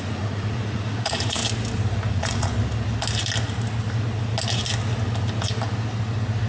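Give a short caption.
Bearded dragon eating a hissing cockroach: scattered crisp clicks and crunches of chewing and swallowing, irregular and a few sharper ones now and then, over a steady low hum.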